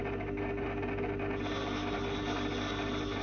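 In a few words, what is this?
bench grinder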